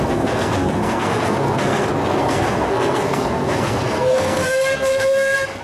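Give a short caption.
Miniature 457 mm gauge steam train running, heard from an open passenger car: steady rumble and clatter of the small cars on the rails.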